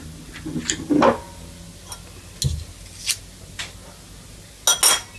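Metal spoon clinking and scraping against a glass jar and a glass bowl while chocolate spread is scooped out: a series of short, sharp clinks, loudest about a second in and again near the end.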